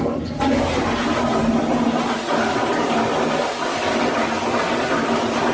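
Exeloo automatic public toilet flushing: a loud, steady rush of water with a low motor hum underneath. It starts suddenly and keeps an even level throughout.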